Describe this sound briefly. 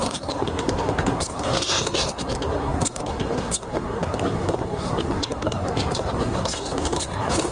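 Close-miked eating sounds of raw marinated shrimp: wet biting, sucking and chewing with sharp clicks.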